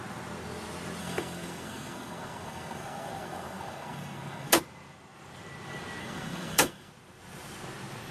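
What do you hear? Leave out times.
Plastic latch clips of a screwless Samsung TV's rear cover snapping loose as the cover is pried off by hand.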